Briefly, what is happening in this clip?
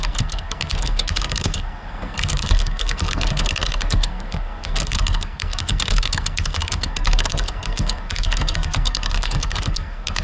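Continuous typing on a white low-profile computer keyboard.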